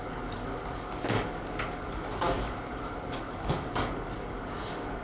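Four light knocks and clicks of a board ruler and chalk against a chalkboard as a line is ruled and the ruler is shifted, over faint room hiss.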